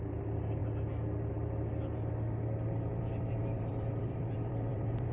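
A boat's engine running steadily under way, a low even drone, with a hiss of water and wind over it.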